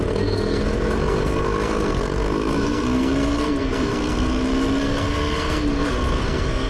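KTM RC single-cylinder sport-bike engine heard from the rider's seat, pulling under acceleration. Its note climbs and drops back at about three gear shifts, over heavy wind noise.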